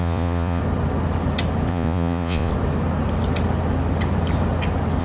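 Close-miked eating of pork-bone soup: mouth sounds of chewing and slurping, with scattered small wet clicks and smacks, over a steady low hum.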